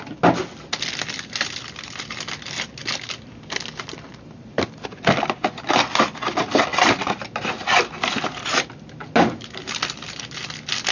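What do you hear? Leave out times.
Trading card box and pack wrappers being torn open and crinkled by hand, in irregular bouts of tearing and rustling with short pauses, as the cards are taken out and handled.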